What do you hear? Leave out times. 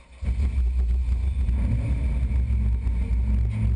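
Racing car engine running close by at a steady idle.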